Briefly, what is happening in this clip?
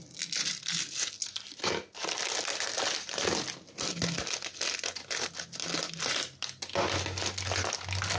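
Plastic candy wrappers crinkling and tearing as a lollipop wrapper is pulled open and a cellophane bag of lollipops is handled.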